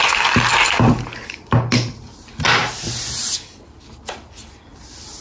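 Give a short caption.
Scattered clicks and knocks of metal parts being handled.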